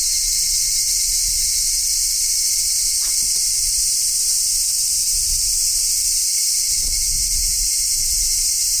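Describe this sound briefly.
A loud, steady chorus of cicadas singing in the trees, a high-pitched buzz that swells and fades a little.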